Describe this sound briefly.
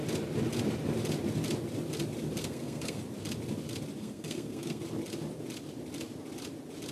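Distant rumble of an Ariane 5 ECA's solid rocket boosters and Vulcain main engine as the rocket climbs away, low-pitched and slowly fading, with a fast, even run of faint ticks over it.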